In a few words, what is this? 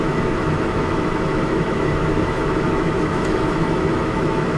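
room noise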